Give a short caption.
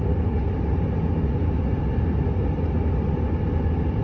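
Steady cabin roar of an Airbus A319's IAE V2500 turbofan engines in flight, heard from a window seat over the wing.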